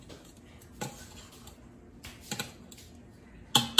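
A metal utensil clinking against a metal cooking pot: a few light scattered clicks, then a quick run of sharp, ringing taps near the end.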